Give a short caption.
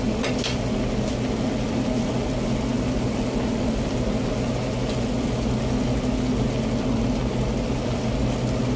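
Steady low hum over a faint simmer of taro leaves in a pot.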